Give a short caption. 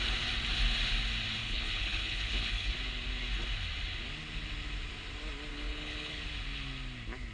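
Honda CB600F Hornet's inline-four engine pulling through the gears: its pitch climbs.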